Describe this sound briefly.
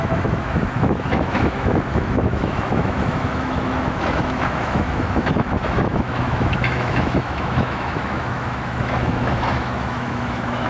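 Building demolition by a Link-Belt LS-518 crawler crane working a clamshell bucket: a diesel engine running steadily under a din of irregular crashes and clatters as concrete is knocked loose.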